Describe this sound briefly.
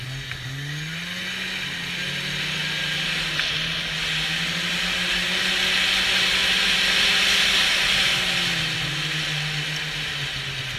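Snowmobile engine running while riding.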